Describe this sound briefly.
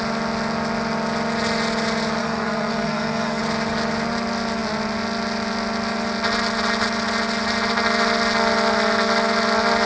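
Multirotor drone's motors and propellers whining steadily, heard close up from on board, as it hovers and slowly descends.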